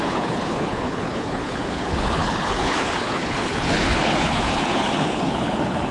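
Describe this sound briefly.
Surf on a sandy beach.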